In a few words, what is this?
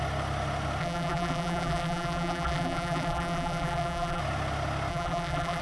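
truck engine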